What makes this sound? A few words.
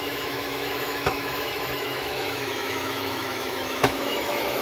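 meat slicer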